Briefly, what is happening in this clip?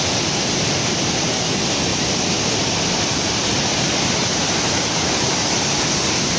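Waterfall in full flow, white water pouring over rock ledges: a steady, unbroken rush of falling and churning water.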